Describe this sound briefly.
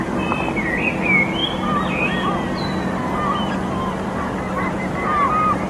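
Waterfowl calling with short honking notes.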